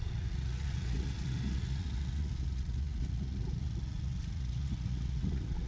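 Motor scooter running steadily while being ridden, with a loud, even low rumble that does not rise or fall.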